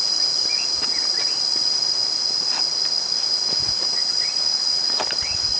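Steady, shrill insect chorus droning without a break, with a few faint short chirps over it and one sharp click about five seconds in.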